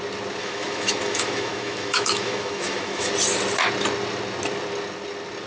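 Paper index cards being handled and swapped: a few light rustles and taps, with the loudest, a sharp click, about three and a half seconds in, over a steady faint hum.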